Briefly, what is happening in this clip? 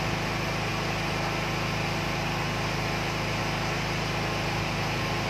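Steady background hum and hiss that does not change, with faint steady tones in it.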